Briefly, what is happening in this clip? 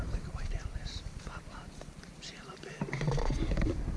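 Footsteps and camera-handling knocks through wet grass, uneven and fairly quiet.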